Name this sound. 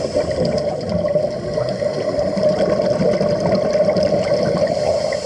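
scuba bubbles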